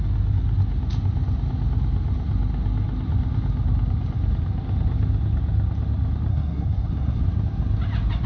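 Motorcycle engines idling; about seven and a half seconds in, a short rattle of starter cranking, and a second later a Yamaha FJ's inline-four catches and settles into a steady idle, louder than the rest.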